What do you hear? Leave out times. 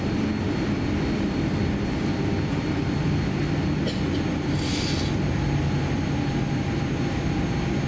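Steady cabin noise of a Boeing 787-10 taxiing with its engines at low power.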